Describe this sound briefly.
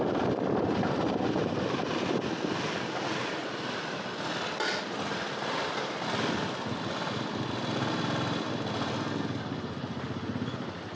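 Motorcycle ridden along a street, its engine under the rush of wind over the microphone.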